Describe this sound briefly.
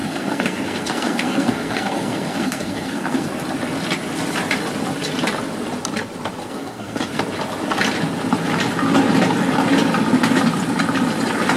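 Model steam locomotive with a rake of goods vans running along the layout track.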